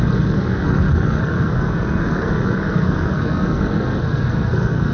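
A steady low rumble with no distinct sounds standing out of it.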